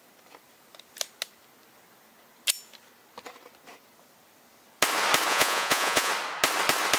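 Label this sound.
rifle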